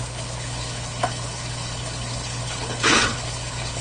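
Ground beef and diced onion sizzling steadily in a stainless steel skillet on high heat, with a faint click just over a second in and one short, louder scrape about three seconds in.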